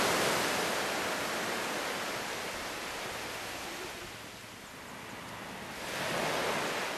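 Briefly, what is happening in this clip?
Small waves breaking and washing up a sandy beach.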